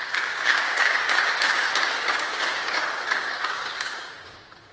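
Audience applauding, the clapping fading out about four seconds in.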